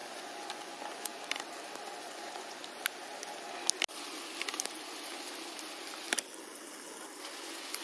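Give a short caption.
Steady rain falling on garden foliage, with occasional sharp drops striking close by.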